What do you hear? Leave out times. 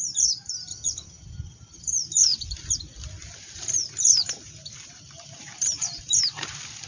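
White-eyes (pleci) calling: short, thin, high chirps that sweep downward, repeated in quick irregular runs with short pauses between. A steady high buzz, like insects, runs underneath.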